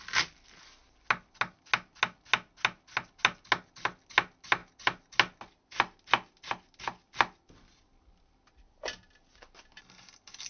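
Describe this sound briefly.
Kitchen knife cutting garlic cloves on a wooden cutting board.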